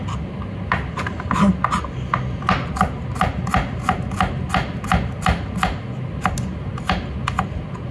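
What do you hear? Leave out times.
Kitchen knife finely chopping peeled garlic cloves on a plastic cutting board.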